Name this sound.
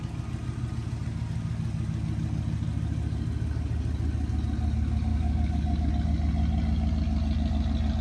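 car engine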